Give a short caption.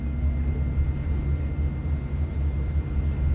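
NovaBus LFS city bus heard from the front seat while driving: a steady engine and road rumble under a constant high whine.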